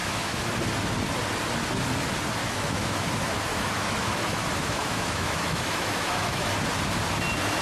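Steady rushing hiss of a high-pressure water jet bursting up through the road surface from a broken underground water main, spraying back down onto the street.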